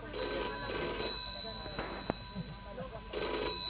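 A telephone-bell ring, most likely a mobile phone's ringtone, sounding as two short rings, then a pause of about two seconds, then two more rings near the end. Distant voices chatter underneath.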